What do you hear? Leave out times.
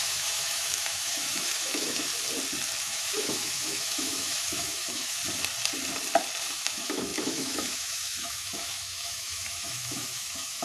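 Minced garlic and chopped red chillies sizzling in hot oil in a nonstick frying pan, with a spatula scraping and stirring them in quick strokes.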